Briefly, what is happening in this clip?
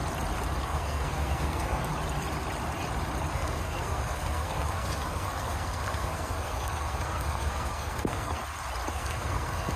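Steady, faint outdoor background noise, a low rumble under an even hiss.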